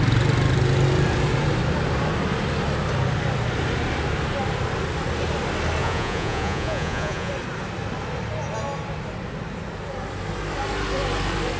Xintai Rd., Xinzhuang Dist., New Taipei City - Traffic Sound
Traffic Sound
Zoom H4n +Rode NT4